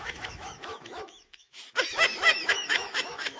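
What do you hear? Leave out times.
Recorded dog barks played from a Bluetooth speaker.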